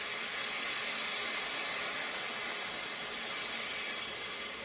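Pressurised air hissing out as the pressure is vented from an OK Products FR2 shock vacuum and oil-filling machine. The hiss is strongest in the first couple of seconds and fades gradually as the pressure runs down to nothing.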